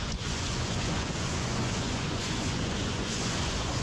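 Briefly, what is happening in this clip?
Ocean surf breaking and washing ashore, with heavy wind buffeting the microphone.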